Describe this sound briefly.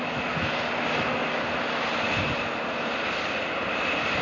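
John Deere 9R-series four-wheel-drive tractor's diesel engine running under heavy load while pulling a chisel plow through the soil.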